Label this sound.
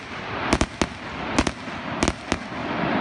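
fireworks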